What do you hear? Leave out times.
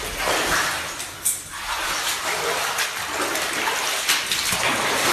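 Boots wading through shallow standing water in a flooded mine tunnel.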